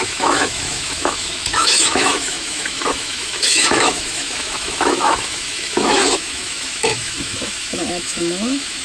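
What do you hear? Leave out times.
A spatula stirring thick, creamy penne pasta in a pot.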